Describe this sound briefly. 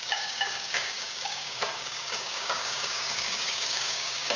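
Chicken and vegetables sizzling in oil in a cocotte as the vegetable garnish is tipped in from a bowl.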